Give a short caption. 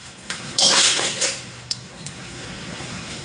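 Metal hand tools clinking and clattering in several short, irregular bursts.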